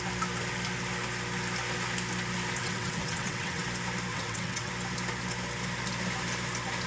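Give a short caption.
Saltwater aquarium's water circulation: moving, splashing water with a steady low pump hum and scattered small pops.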